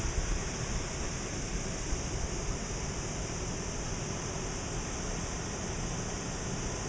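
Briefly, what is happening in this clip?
Steady rushing outdoor noise with a low rumble and a steady high hiss.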